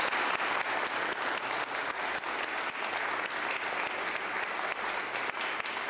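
Audience applauding, a dense steady clapping that holds at full strength throughout.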